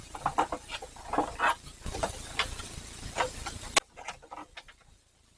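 SATA cable plugs and wiring being handled inside a desktop PC case: rustling and scraping with irregular small clicks as the plugs are pushed back onto the drives. A sharp click comes about three and a half seconds in, then the handling goes quieter.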